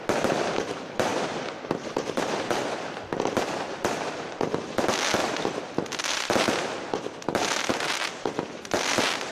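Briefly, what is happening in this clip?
Lesli Vuurwerk 'Leo' fireworks cake firing shot after shot.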